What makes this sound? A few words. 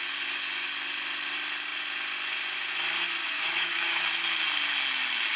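tractor engine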